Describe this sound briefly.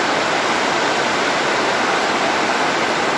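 Water rushing steadily over a reservoir overflow weir.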